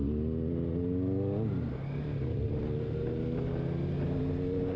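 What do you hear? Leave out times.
Yamaha R3's 321 cc parallel-twin engine from the rider's seat: it idles.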